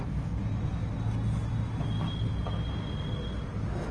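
Steady low rumble of road traffic, with a faint thin high whine for a second or two about halfway through.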